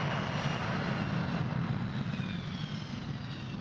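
A steady low rumbling noise that slowly fades, with faint high tones drifting gently downward near the end.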